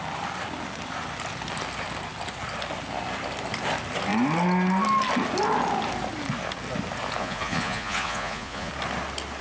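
A calf mooing around the middle: one drawn-out call that bends up and back down in pitch, trailing into a shorter, fainter second call.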